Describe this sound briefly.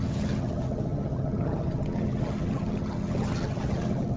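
Fishing boat's engine running with a steady, even drone.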